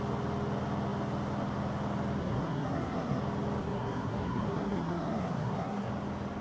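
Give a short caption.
Engine running steadily at a constant speed, with an even drone.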